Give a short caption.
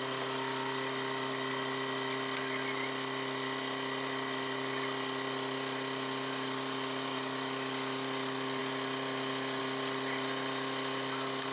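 Boat engine running while manoeuvring in to moor.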